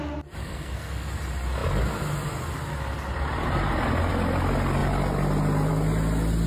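A semi truck's air horn sounds, sliding slightly down in pitch, and cuts off about half a second in. Then a big-rig diesel engine runs and accelerates as the truck and its trailer pull past, its pitch rising a little midway.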